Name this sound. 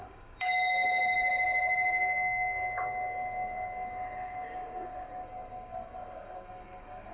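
singing bowl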